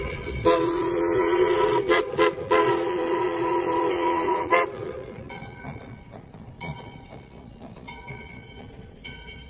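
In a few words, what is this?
steam whistle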